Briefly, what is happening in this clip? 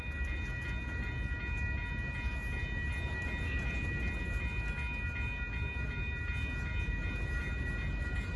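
Freight cars (boxcars and covered hoppers) rolling steadily past on the rails, a constant low rumble of wheels and cars. Over it a grade-crossing bell rings on without a break, a cluster of steady high tones.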